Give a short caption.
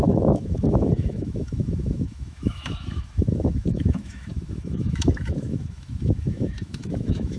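A plastic wiring connector in a truck's engine bay being worked by hand, giving a few sharp clicks over uneven surges of low rumbling noise.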